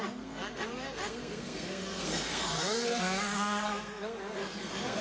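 Several motocross bikes racing. Their engines overlap in a buzzing whine whose pitch keeps rising and falling with the throttle. About halfway through, one bike rises in pitch and holds a steady high note, the loudest moment.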